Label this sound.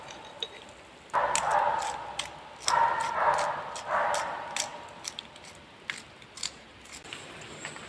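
spoon on pot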